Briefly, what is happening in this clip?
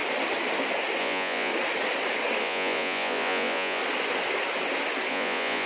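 Small forest stream running with a steady, even rush of water.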